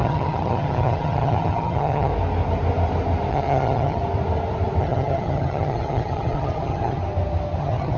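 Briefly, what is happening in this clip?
Tokyo Metro 15000 series electric train running, heard from inside a car: a steady low rumble of wheels on rail, with faint tones from the Mitsubishi IGBT-VVVF traction drive.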